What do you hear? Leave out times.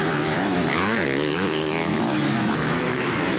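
Several motocross bikes racing at once, their engines revving up and falling back again and again as the riders work the throttle.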